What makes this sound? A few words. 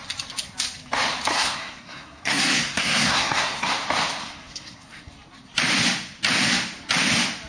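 pistol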